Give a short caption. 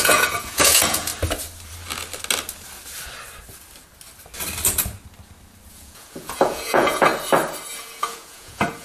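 Ceramic floor tiles being set into mortar: irregular clinks, taps and short scrapes as the tiles are slid into place and knocked against neighbouring tiles and plastic tile spacers.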